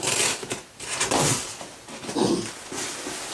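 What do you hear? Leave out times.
Cardboard guitar shipping box being cut open with a lock-blade knife: irregular scraping and slicing through packing tape, with several louder tearing rips and the knock and rustle of the cardboard flaps.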